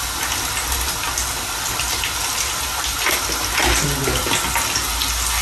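Besan-coated fish pieces frying in hot oil: a steady sizzle with scattered small crackles and pops.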